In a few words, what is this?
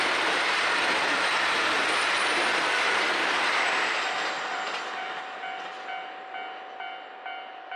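level crossing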